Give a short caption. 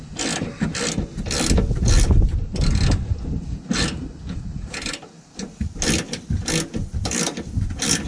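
Socket ratchet wrench clicking in short, irregular strokes as a bolt under the car is worked, with low knocks and rubbing from the hand and tool against the car's underside.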